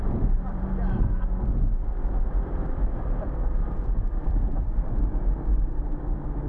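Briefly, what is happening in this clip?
Ferrari 458 Spider's V8 engine heard from the open cockpit with the roof down, running at a steady cruise under heavy wind rumble on the microphone.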